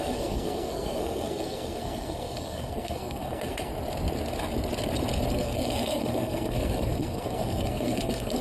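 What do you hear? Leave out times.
Mountain bike rolling slowly over a rocky dirt singletrack: a steady rumble of tyres and frame rattle, with scattered sharp clicks and knocks from the bike over rocks.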